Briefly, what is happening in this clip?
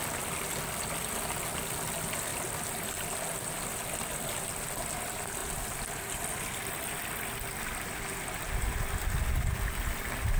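Water trickling steadily through hydroponic growing channels.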